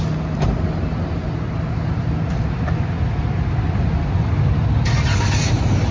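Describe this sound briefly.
Steady rumble of vehicle engines at a gas station.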